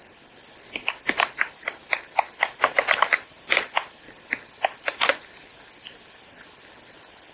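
A metal spoon scrapes cooked rice out of a plastic pouch and knocks against a metal camping pot. It makes a quick, irregular run of short scrapes and clicks that stops after about four seconds.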